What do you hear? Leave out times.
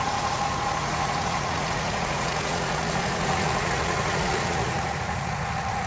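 Grey Ferguson tractor's engine running steadily under load as it pulls a set of Ferguson disc harrows.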